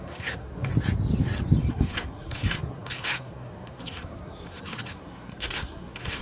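Small steel trowel scooping cement plaster and scraping it onto a rough concrete-block wall, in about a dozen short, irregular strokes.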